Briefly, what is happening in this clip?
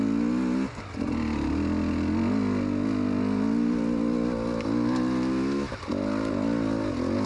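Two-stroke TBI enduro motorcycle being ridden during its break-in, the engine pitch rising and falling with the throttle and dropping away briefly several times as the throttle is closed.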